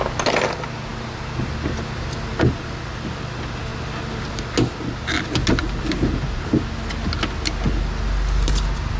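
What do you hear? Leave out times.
Scattered metallic clicks, clinks and knocks of hand work on a car door and its lock parts.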